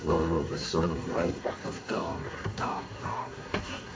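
A man's voice making short, wordless vocal sounds and whispers in broken bursts.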